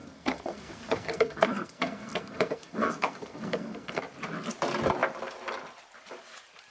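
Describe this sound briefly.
Flat-coated retriever puppies, about five weeks old, growling in short bursts as they wrestle and tug at a cloth in play.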